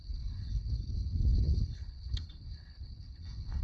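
Steady high-pitched chirring of night insects over a low rumble on the microphone, which is loudest about one and a half seconds in, with a few faint clicks.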